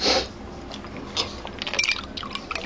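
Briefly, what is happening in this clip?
Orange drink poured from a plastic jug into a glass, splashing and trickling with a run of small clicks as the glass fills.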